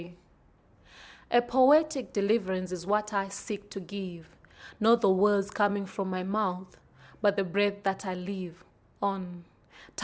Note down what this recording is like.
Zaza Muchemwa, “Delivery…”, more of Zaza's poems at: